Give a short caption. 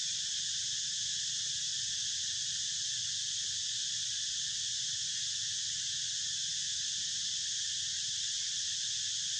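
Steady, high-pitched drone of a chorus of insects, running without a break.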